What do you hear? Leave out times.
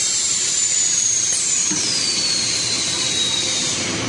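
PVC foam board extrusion line running.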